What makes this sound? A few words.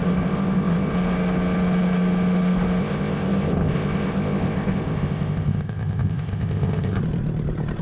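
outboard motor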